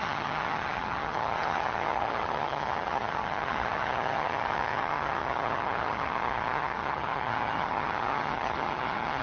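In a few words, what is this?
jet engine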